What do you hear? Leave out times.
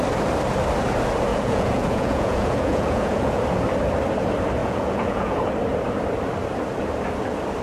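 A steady low rumbling noise with no beat or tune.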